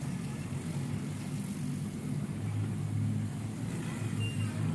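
Small family roller coaster train running along its steel track, heard from a seat on board: a steady low rumble of wheels on rail.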